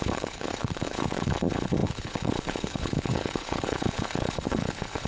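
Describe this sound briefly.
Irregular soft thumps and rustling as a corgi puppy scampers and spins on carpet.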